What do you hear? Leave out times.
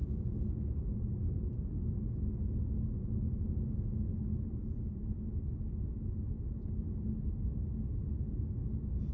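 A car being driven.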